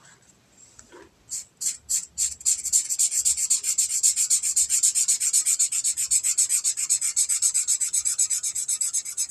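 Felt-tip marker rubbed quickly back and forth on paper, filling in colour, at about six strokes a second. A few separate strokes come about a second in before the steady run, which stops shortly before the end.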